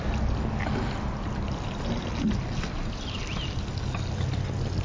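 Water pouring in a steady trickle from a plastic watering can onto the potting soil around a freshly planted tomato seedling in a plastic bucket. One brief thump about halfway through.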